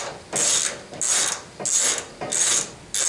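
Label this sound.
ratchet wrench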